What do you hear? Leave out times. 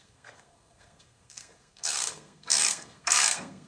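Hand ratchet wrench clicking as the U-bolt nuts that hold the rear axle to the trailing arms are run down snug.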